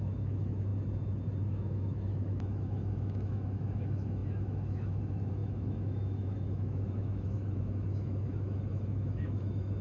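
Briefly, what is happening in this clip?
Cabin drone of an ATR 72-600 turboprop in cruise: its six-bladed propellers give a steady, loud low hum under a constant rush of engine and air noise.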